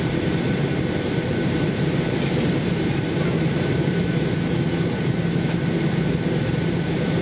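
Jet airliner's engines running at taxi power, heard from inside the passenger cabin as a steady low hum with a thin, steady high whine over it.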